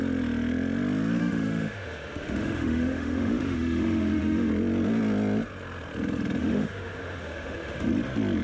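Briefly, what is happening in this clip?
Carbureted two-stroke engine of a 2018 KTM 300XC dirt bike, breathing through a stock pipe and FMF Turbine Core 2.1 silencer, revving up and down as the throttle is worked.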